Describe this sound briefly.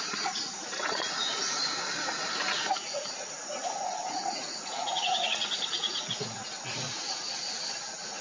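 Bird calls over a steady, high-pitched insect drone.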